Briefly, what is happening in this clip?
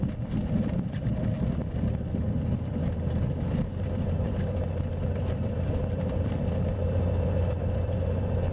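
Light aircraft's piston engine and propeller running at low power while taxiing on a grass airstrip, heard from inside the cockpit.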